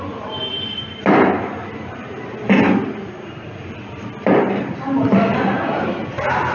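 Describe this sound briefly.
Chef's knife chopping cauliflower on a plastic cutting board.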